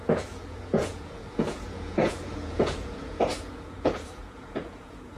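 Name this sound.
high heels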